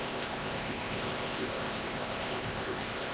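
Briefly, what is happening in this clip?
Churning, breaking water of an artificial wave pool: a steady, loud rush of surf and foam.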